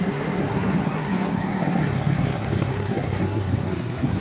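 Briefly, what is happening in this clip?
Distant fireworks barrage: a continuous low rumble of many overlapping bursts, with no single bang standing out.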